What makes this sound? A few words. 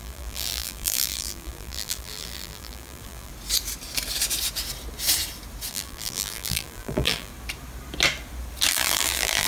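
paper bag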